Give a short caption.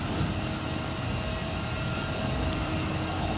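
Steady distant engine drone with a faint held pitch, over a low rumble of wind on the microphone.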